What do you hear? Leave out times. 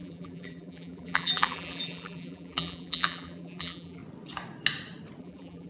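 A spoon stirring seasoned, drained instant noodles in a bowl: irregular clinks and scrapes against the bowl, with a few longer scraping strokes.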